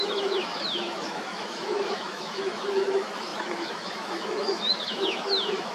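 A small bird calls twice, a short phrase of quick falling whistles each time, about four and a half seconds apart. Under it runs a faint low buzz that comes and goes.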